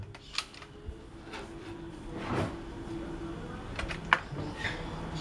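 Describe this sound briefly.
Shark CO2 air rifle firing.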